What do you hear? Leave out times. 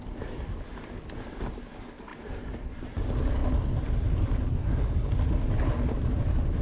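Mountain bike being ridden hard on a trail, heard from a camera on the bike or rider: tyre and trail noise with many small rattles and clicks.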